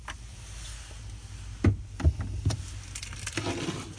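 Three sharp clicks and knocks from a cargo net's hooks being handled against the trailer's wooden cabinetry, over a steady low hum.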